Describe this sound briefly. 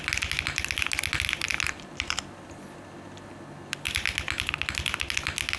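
Typing on a Dots87 mechanical keyboard with Briny switches, a PC plate and GMK Oblivion keycaps: a fast, continuous stream of keystroke clacks.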